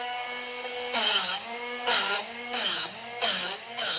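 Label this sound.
drill bit sharpener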